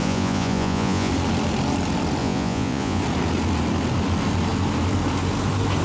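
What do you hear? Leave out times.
A field of box stock racing karts running laps at race speed.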